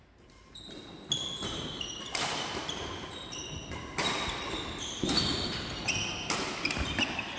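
A badminton rally: about five sharp racket-on-shuttlecock hits, roughly one a second, each ringing briefly in the hall. Short, high squeaks of trainers on the wooden court floor come between the hits, over the players' footsteps.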